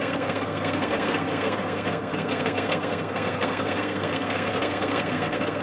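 Pillar drill running steadily while a 2.5 mm drill bores blind holes to a set depth in an aluminium block.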